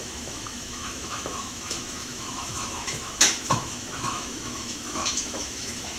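Cocker spaniel chewing a pork marrow bone: scattered clicks and knocks of teeth on bone, the loudest a sharp knock about three and a half seconds in.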